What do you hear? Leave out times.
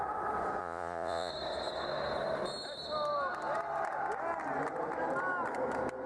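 Spectators shouting and cheering without a break, with a referee's whistle sounding short, high blasts several times.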